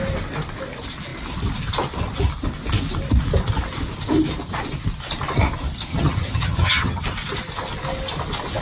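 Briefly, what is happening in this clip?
Animals making short, irregular low-pitched sounds, with a few faint brief higher calls.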